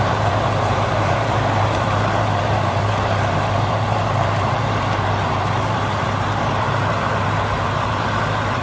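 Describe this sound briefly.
A Cat 432F2 backhoe loader's diesel engine runs steadily at working speed, driving a hydraulic chain-saw attachment that is cutting into a stone block. The result is a constant low engine hum under a dense, even grinding noise.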